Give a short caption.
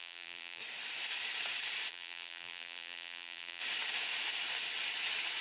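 Pork ribs sizzling as they fry in oil in a nonstick pan: a steady hiss that dips briefly a few times.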